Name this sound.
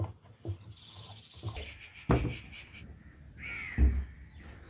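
crow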